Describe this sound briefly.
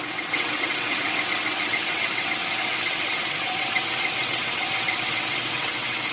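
First start of a 2014 Chevrolet Silverado's rebuilt V8 after an AFM/DOD delete with a stage 1 cam: the engine catches at once and settles into a steady idle.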